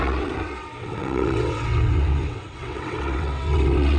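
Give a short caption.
Large electric RC helicopter (XL Power Specter 700, brushless motor) flying.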